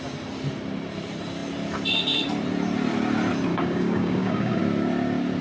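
A steady low motor drone that swells and then eases off, with a short high beep a little over one and a half seconds in and a sharp click about three and a half seconds in.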